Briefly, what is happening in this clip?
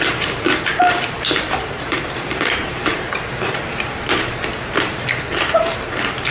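Close-miked eating sounds of two people eating crispy pata (deep-fried pork leg) with their hands.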